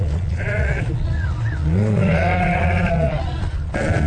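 Flock of sheep bleating: several overlapping calls, the longest about two seconds in and a louder one near the end, over a steady low rumble.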